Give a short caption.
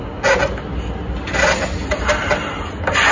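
A man inflating a balloon by mouth: two long blows of rushing air into it.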